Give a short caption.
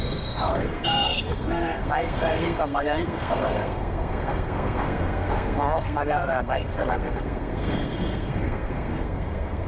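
Steady low rumble of road and wind noise from a vehicle driving along a busy road, with passing traffic.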